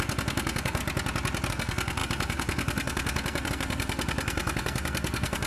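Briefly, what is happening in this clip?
Two-cylinder John Deere tractor engine working hard under load as it drags a pulling sled, its exhaust popping in a fast, even beat.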